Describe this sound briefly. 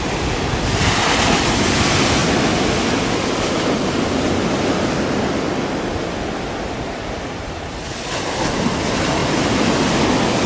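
Sea waves washing in with wind buffeting the microphone.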